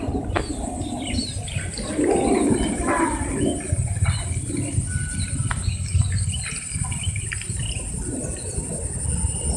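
Small birds chirping in short, scattered calls, over a steady high-pitched insect drone and a low, uneven rumble.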